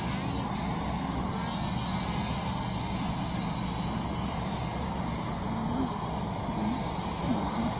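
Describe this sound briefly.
Propeller motors of two RC paramotor paragliders running in flight.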